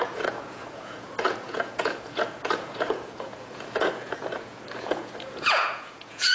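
Irregular clicking and tapping of small hands slapping the plastic toys of a baby activity centre. Near the end a baby gives two high squeals of delight that fall in pitch, the second the loudest.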